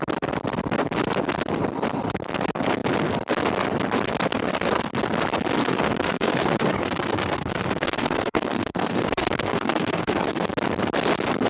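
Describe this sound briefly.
1934 Blackpool boat tram moving along the rails: a loud, steady rush of wind on the microphone over the car's running noise, with frequent small clicks and knocks.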